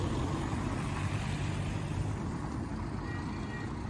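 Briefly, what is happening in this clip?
Cars driving past close by one after another, engines running and tyres rolling, over a steady traffic rumble. Several passes swell and fade.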